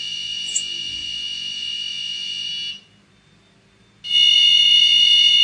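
Arduino-driven passive buzzer sounding a steady, buzzy tone from a pin switched on and off every few hundred microseconds. The tone stops about two and a half seconds in and returns louder just over a second later, once the sketch with a 700-microsecond delay has uploaded.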